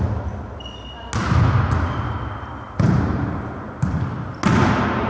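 A volleyball struck about four times in a rally, a second or so apart, each sharp hit ringing out with a long echo in a large gym hall. Brief high squeaks of shoes on the court floor come between the first hits.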